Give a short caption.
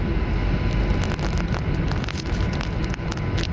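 Airliner cabin noise on approach with the flaps lowered: a loud, steady rumble of engines and airflow.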